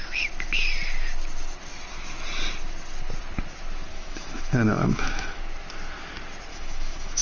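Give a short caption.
A man whistling softly and breathily: short high notes and falling glides. Under the whistling come quick clicks and the scratch of a stylus on a graphics tablet and keyboard keys.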